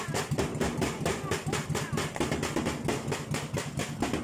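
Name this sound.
knocking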